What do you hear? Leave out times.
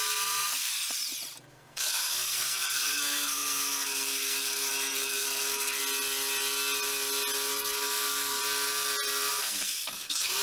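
Corded electric jigsaw cutting a curve through a softwood board: a steady motor whine with blade rattle.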